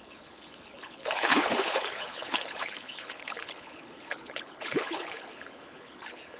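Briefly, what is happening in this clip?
Hooked grass carp splashing and thrashing at the surface while being played on rod and line. The splashes come in separate bursts.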